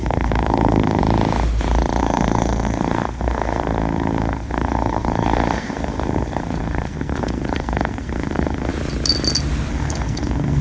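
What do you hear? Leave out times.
Kitten purring steadily in a continuous low rumble.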